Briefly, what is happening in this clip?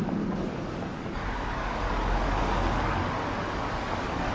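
Street traffic noise.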